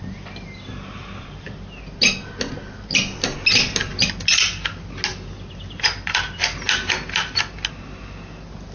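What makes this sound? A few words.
lock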